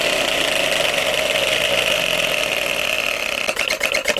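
3D-printed single-cylinder model engine with VTEC running on compressed air, its VTEC disengaged, with a fairly steady mechanical running sound. About three-quarters of the way through, the running breaks into separate, evenly spaced chuffs about six or seven a second as the engine slows.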